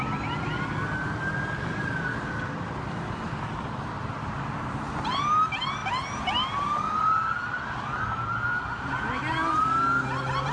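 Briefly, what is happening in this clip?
Police escort motorcycles and cars passing with their engines running steadily.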